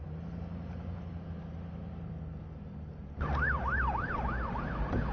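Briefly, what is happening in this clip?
A vehicle's engine and road noise hum low.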